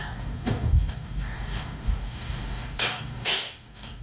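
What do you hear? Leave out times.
Hands clapping and slapping together in a two-person clapping handshake routine. There are a few sharp claps spaced unevenly.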